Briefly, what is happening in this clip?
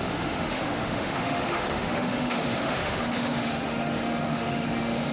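Diesel engine of a JCB 3DX backhoe loader running at a steady speed while the backhoe digs, with a few faint knocks.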